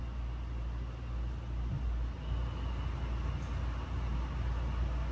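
Honolulu Skyline metro train car running, heard from inside the passenger cabin: a steady low rumble with even noise above it.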